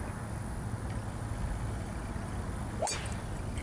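A golf club striking a teed-up ball: a single sharp crack about three seconds in.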